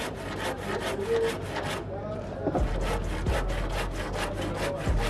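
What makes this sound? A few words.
handsaw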